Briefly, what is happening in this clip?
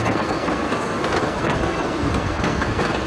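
Narrow-gauge steam saddle-tank locomotive and its coaches passing close by: a steady rumble with the clickety-clack of wheels over rail joints.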